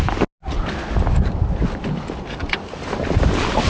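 Wind buffeting the microphone in an aluminium rowboat on open water, with a few small knocks. The sound cuts out completely for a moment about half a second in.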